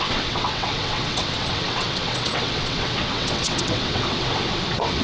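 Dog-training clicker giving two sharp clicks, a loud one about three seconds in and a lower one about a second and a half later, over light scattered ticking and taps.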